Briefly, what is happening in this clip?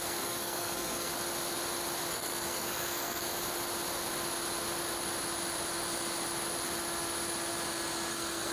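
Bixler 2 RC plane's NTM 35-30A 1400kv brushless outrunner motor spinning a 9x6 propeller in flight, a steady whine at constant throttle, heard from the onboard camera under a rush of airflow noise.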